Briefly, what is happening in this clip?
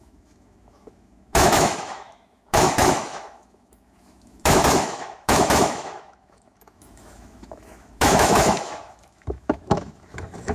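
Rifle shots, about nine loud ones, some fired in quick pairs.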